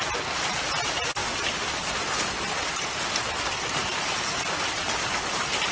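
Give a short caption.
Hailstorm: hail and rain pelting a concrete patio and its furniture, a steady dense hiss of countless small impacts with no let-up.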